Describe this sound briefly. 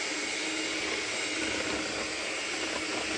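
Electric hand mixer running steadily at one speed, a constant motor hum with the beaters churning through eggs and sugar as they are whipped into a pale froth.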